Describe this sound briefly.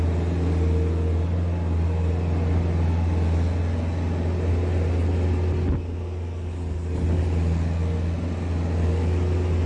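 Skid steer loader engine running steadily, heard from the operator's seat while the barn pen is being cleaned out.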